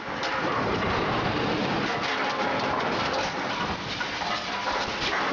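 Four-cavity PET bottle blow moulding machine running: a steady mechanical clatter with a continuous hiss.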